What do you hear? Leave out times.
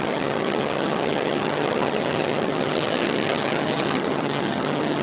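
Surf breaking on a river-mouth bar, a steady wash of waves.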